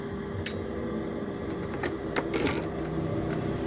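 Scattered light clicks and taps from a hand handling a television's circuit board and tuner, with a short cluster of them a little past halfway.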